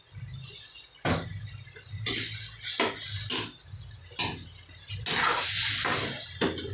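Metal utensil stirring in a steel wok, knocking and scraping against the pan in uneven strokes about once a second, with a longer scrape near the end.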